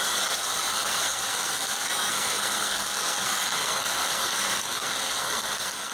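Raw chicken pieces sizzling in hot onion-tomato masala in a non-stick kadai, a steady, even sizzle.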